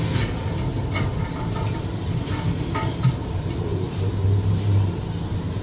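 A utensil stirring onions and garlic sautéing in a stainless steel stockpot, with a few light scrapes and small knocks against the pot over a low, steady hum.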